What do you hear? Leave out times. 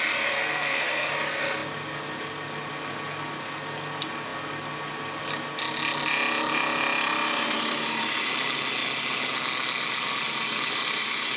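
A gouge cutting a wooden blank spinning on a wood lathe: a steady shearing hiss of shavings coming off, over the lathe motor's low hum.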